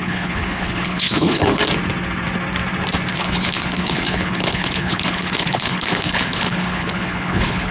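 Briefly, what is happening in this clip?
Kitchen handling noises: rustling and small clicks.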